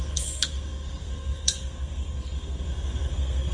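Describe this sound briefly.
Low, steady engine rumble from a heavy vehicle, growing slowly louder.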